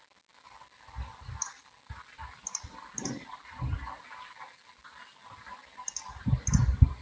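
Several scattered computer mouse clicks, with a few faint dull low thumps among them.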